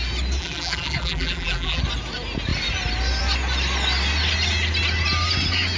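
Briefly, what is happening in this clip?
A flock of gulls calling, many squealing cries overlapping at once, over a steady low rumble.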